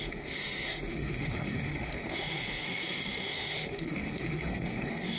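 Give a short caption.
A scuba diver breathing through a regulator underwater.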